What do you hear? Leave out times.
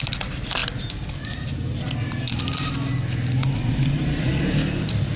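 Bubble-gum lollipop wrapper being peeled open by hand: crinkling and crackling with many sharp clicks, over a steady low rumble.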